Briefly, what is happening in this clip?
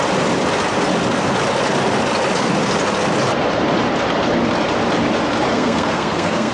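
Loud, steady, dense rattling noise of running machinery, unbroken throughout.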